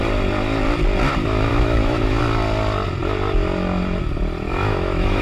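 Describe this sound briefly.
Dirt bike engine running under way on a rough trail, recorded close to the bike, its pitch rising and falling as the throttle is worked.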